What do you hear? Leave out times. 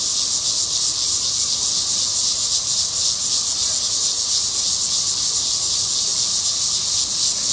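A dense, high-pitched chorus of insects buzzing with a fast, even pulsing.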